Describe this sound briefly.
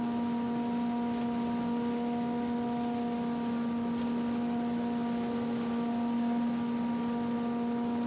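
Pik Rite 290 tomato harvester running.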